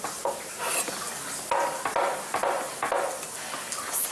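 A cleaver chopping tofu on a wooden cutting board: a handful of sharp, uneven knocks of the blade against the board, bunched in the middle.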